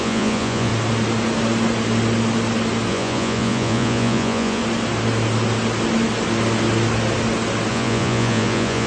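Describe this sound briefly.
R160 New York City subway train standing at the platform, its onboard equipment giving a steady hum.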